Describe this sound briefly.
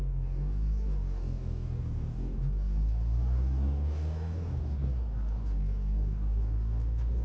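Audi TT's engine accelerating hard, heard from inside the cabin.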